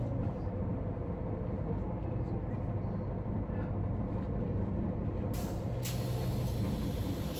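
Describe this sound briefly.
Inside the cabin of a Solaris Urbino 12 III city bus: its DAF PR183 diesel engine runs steadily through a ZF six-speed automatic gearbox, which the uploader describes as wrecked.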